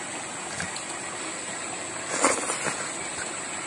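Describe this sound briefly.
Cooked snails in their shells clicking as they are eaten and handled.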